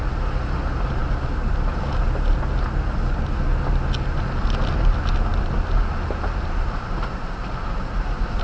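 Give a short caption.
Toyota Tundra pickup driving slowly over a rough dirt and gravel road, heard from inside the cab.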